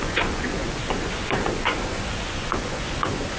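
A handful of short, sharp clicks at uneven intervals over quiet room hiss, the loudest about a second in.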